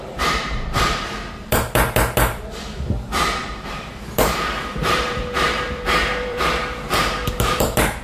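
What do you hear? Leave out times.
Small chasing hammer tapping a steel chasing tool against a silver cane cap, working its relief pattern: quick, irregular clusters of light metallic taps with a faint ring.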